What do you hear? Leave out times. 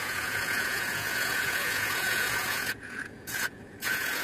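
Small DC motor spinning an abrasive cutting disc that grinds through a piece of PVC sheet: a loud, even grinding with a few short breaks.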